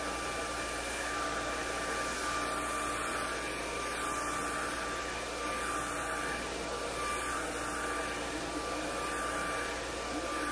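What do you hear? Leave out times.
Handheld hair dryer running steadily while blow-drying hair: a constant rush of air with a steady high whine from the motor.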